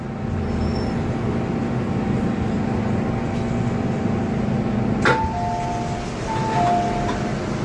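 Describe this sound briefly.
An MTR Island Line M-Train comes to a stop in the station.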